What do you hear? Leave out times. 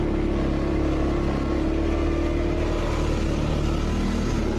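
Quad bike (ATV) engine running steadily as it is ridden through deep snow, heard from the rider's seat.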